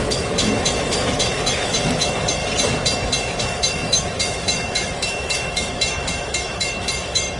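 Diesel-hauled passenger train moving away, the locomotive running with a fast, even ticking over a steady rumble that slowly fades.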